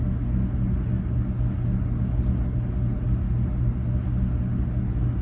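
Leslie Locke 'Play It Again Sam' ceiling fan running steadily: a low, even motor hum under a soft hiss.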